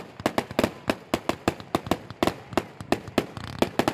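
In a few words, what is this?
fireworks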